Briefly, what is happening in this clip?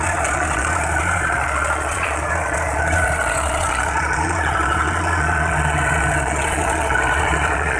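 Fiat 480 tractor's three-cylinder diesel engine running steadily under load as it pulls a tined cultivator through dry soil.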